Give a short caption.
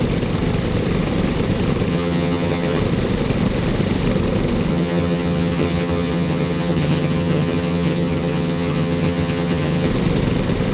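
Racing kart engines idling steadily.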